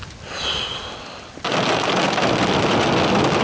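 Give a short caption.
Heavy thunderstorm rain.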